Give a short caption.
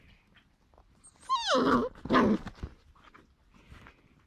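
A young puppy whining.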